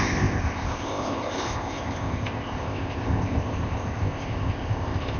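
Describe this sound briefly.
Steady outdoor traffic noise with a low rumble.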